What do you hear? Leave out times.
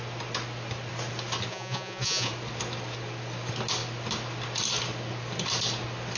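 Irregular light metallic clicks and taps of small bolts being handled and threaded in by hand on a shotgun quad-rail clamp.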